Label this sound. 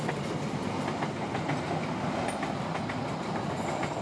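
train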